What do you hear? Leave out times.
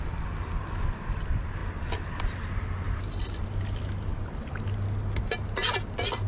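Metal spoon and ladle clinking and scraping against a steel bowl and a steel cooking pot while stirring.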